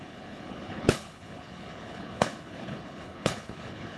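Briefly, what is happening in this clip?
Aerial firework shells bursting overhead.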